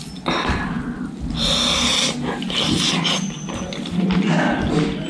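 Close-miked eating sounds from a mouthful of butter clam curry and rice eaten by hand: wet chewing and mouth noises, with a sharp click about half a second in and short hissy stretches around the middle.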